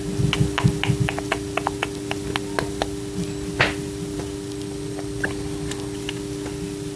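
Chick pecking at the inside of its pipped eggshell: a quick run of about a dozen sharp taps, about four a second, then one longer, rougher scrape and a few scattered taps. A steady low hum runs underneath.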